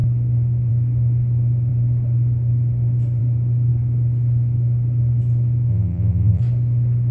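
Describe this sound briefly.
A steady low droning hum, like a running machine, with a few faint clicks over it.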